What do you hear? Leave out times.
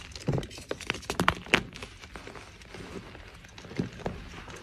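Blocks of gym chalk crushed and crumbled in the hands: a run of irregular sharp, crisp crunches and crackles as the blocks snap into chunks and fall to powder.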